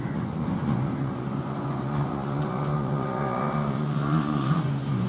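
An engine running steadily nearby, its pitch dropping to a lower, steady note about four and a half seconds in.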